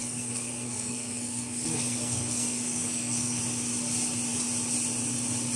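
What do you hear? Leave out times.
Kitchen towel paper rewinding and log-saw machinery running steadily, a constant hum under a high hiss.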